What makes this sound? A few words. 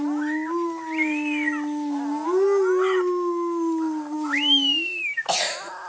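puppy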